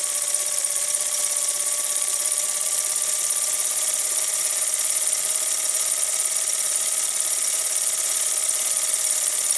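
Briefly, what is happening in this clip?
Film projector running: a steady mechanical whirr with a high whine that drifts slightly in pitch, over constant hiss.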